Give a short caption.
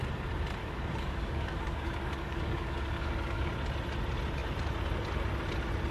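A row of Volvo BM diesel tractor engines idling together, a steady low running sound with no break.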